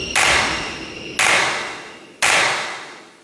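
Four faint, sharp clicks, evenly spaced about one a second, each ringing out briefly.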